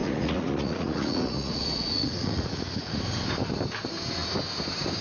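Fishing reel drag giving a steady high whine from about a second in as a hooked fish pulls line off, over the rumble of the boat and rushing water.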